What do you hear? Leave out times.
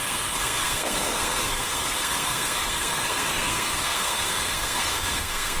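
Compressed air hissing steadily from a pressurised turbo intake tract under a boost leak test, the sign of a boost leak.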